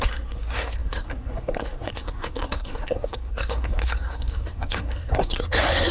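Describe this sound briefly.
Close-miked eating of soft pastry buns: steady biting and chewing with many small crunches and crackles.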